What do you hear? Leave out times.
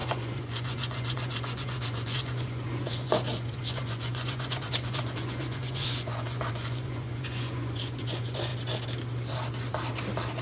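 Stabilo pencil scribbling and rubbing on collaged book-page paper, in two runs of quick back-and-forth strokes with single scrapes between, over a steady low hum.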